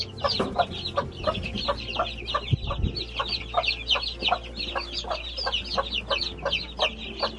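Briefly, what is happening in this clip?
A crowd of young chicks peeping rapidly and without a break, with a broody hen clucking among them.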